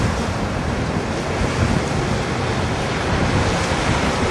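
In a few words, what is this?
pickup engine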